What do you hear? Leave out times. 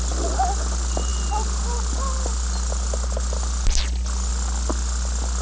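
Steady low electrical hum on the camcorder's audio track.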